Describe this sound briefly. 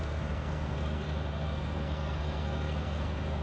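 Vintage tractor's engine running at a steady speed as the tractor drives along, heard up close from its hood beside the upright exhaust stack: an even, unchanging low drone.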